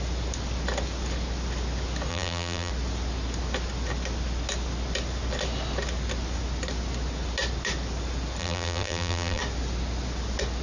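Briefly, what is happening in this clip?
Irregular sharp clicks and ticks of a thin lock pick working the pins of a brass half Euro cylinder held under tension. The cylinder is held in a false set, and the pins click as they are lifted and set.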